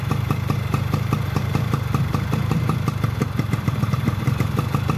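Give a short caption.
Yamaha F1ZR's two-stroke single-cylinder engine idling steadily, with a rapid, even firing beat, while the idle is set at the carburettor screw.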